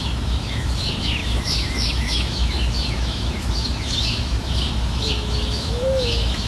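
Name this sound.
mourning dove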